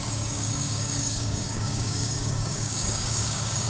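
Turboprop aircraft engines running: a loud, steady drone with a thin high whine above it.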